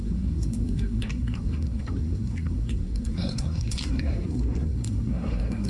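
Kitten suckling at a feeding bottle's rubber nipple: small irregular wet sucking clicks, over a steady low hum.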